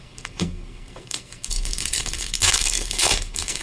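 Foil wrapper of a Panini Select basketball card pack being torn open and crinkled. A single tap comes first; the crackling starts about two seconds in and is loudest near the end.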